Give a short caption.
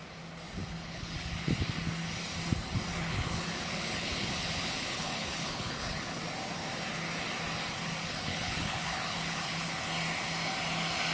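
Cessna Citation X business jet taxiing, its two Rolls-Royce AE3007 turbofans running at low taxi power with a steady rushing hiss and a faint high whine.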